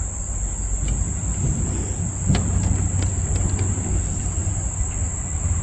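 Insects outdoors making a steady high-pitched buzz, over a low rumble and a few faint clicks about halfway through.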